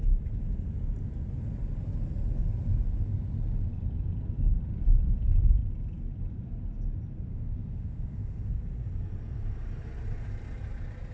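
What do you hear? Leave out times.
A car driving on a city street: a steady low rumble of engine and tyres on the road, with a few louder bumps.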